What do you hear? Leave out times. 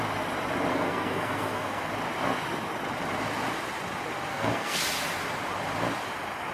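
Tatra 813 6x6 trial truck's diesel engine running under load as the truck crawls through deep mud, with repeated knocks and clunks from the chassis.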